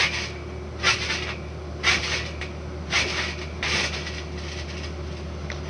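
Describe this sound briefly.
Backyard trampoline being bounced on.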